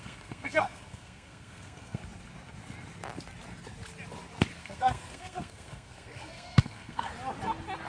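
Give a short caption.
A soccer ball kicked several times on an open field, each kick a sharp thud.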